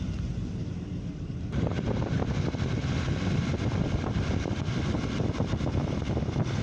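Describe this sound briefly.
A 4x4 vehicle on the move.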